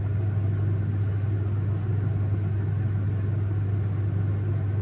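Steady low background hum, unchanging in pitch and level.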